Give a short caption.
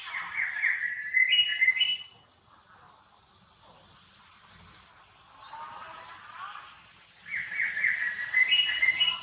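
Insects buzzing steadily in high-pitched chorus, faint.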